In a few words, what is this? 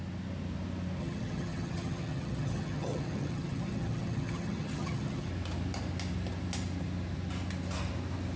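spatula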